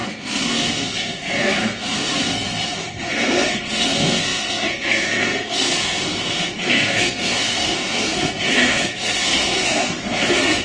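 Bastard file in an edge angle guide rasping along a ski's steel side edge, in repeated even strokes at roughly three every two seconds. This is the first, coarse pass that sets the side-edge angle and takes out irregularities before finer files and diamond stones.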